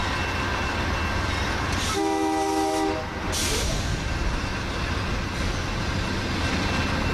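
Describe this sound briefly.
Diesel freight locomotives rumbling as they pull a double-stack intermodal train through a grade crossing.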